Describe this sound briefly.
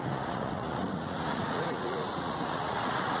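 Distant outdoor tornado warning sirens wailing through a steady rush of wind and traffic noise.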